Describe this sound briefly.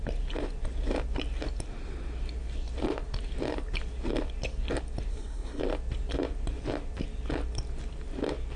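Close-miked chewing of a black slate edible clay bar, softened by soaking in boiling water.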